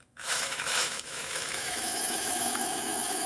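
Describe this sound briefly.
Copper BBs poured from a cardboard box into an empty steel hydraulic cylinder tube.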